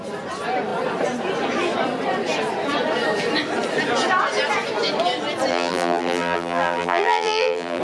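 Many voices chattering at once in a large hall: a crowd of women talking among themselves, steady and overlapping, with no single voice leading.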